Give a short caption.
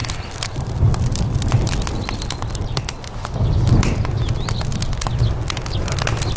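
Wood bonfire of split logs crackling.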